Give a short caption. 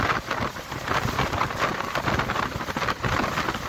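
Passenger train running along the track, heard from inside the carriage at an open window: a steady rumble with a continuous clatter of wheels on the rails.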